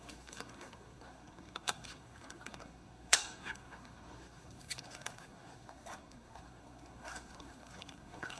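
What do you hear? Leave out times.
Scissors snipping in scattered short, sharp clicks, cutting the card tag off a plush toy.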